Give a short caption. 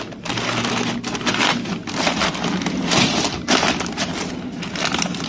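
Plastic packaging crinkling and rustling in the hands as a circuit board is unwrapped from its silvery wrapping, with irregular crackles and a few sharper snaps.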